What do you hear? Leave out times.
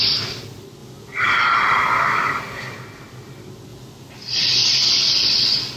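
A woman's slow, audible breathing as she holds a yoga pose.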